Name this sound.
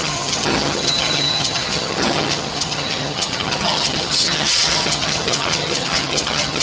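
stationary engine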